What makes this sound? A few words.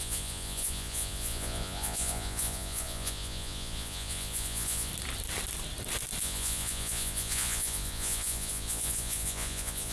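crackles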